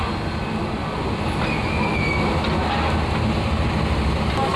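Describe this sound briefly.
Low road rumble inside a moving car, growing louder.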